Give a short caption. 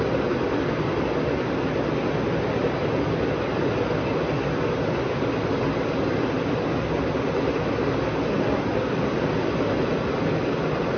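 Steady, even noise of running machinery, with no rhythm and no change in level.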